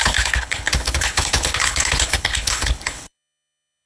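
Typing on a computer keyboard: a quick, irregular run of key clicks that stops abruptly after about three seconds.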